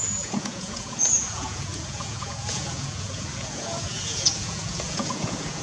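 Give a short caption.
Forest ambience.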